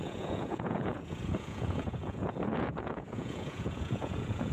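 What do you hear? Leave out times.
Wind buffeting the microphone over the engine and road noise of a vehicle moving fast, loud and gusty throughout.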